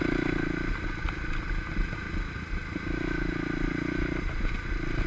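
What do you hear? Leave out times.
Kawasaki KLX250 dirt bike's single-cylinder four-stroke engine being ridden over a rocky trail.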